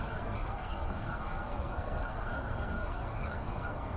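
Steady outdoor city background noise, mostly a low rumble, with a faint steady high tone held throughout.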